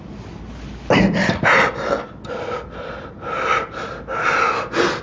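A young man breathing hard in strained gasps and snatched breaths, straining with effort as he tries to step unaided; the breathing starts about half a second in.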